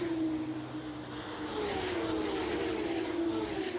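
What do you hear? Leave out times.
A stream of Formula 2 cars' turbocharged V6 engines passing one after another at high speed, each engine note dropping in pitch as the car goes by.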